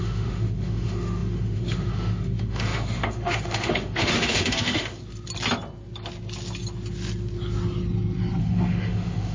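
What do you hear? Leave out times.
A truck engine running steadily.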